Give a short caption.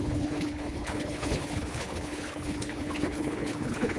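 Sea catfish flapping and slapping in the wet bottom of a wooden boat as a seine net is emptied into it, with splashing water and a steady motor hum underneath.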